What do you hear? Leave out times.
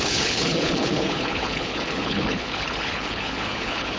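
Steady rushing noise of heavy rain.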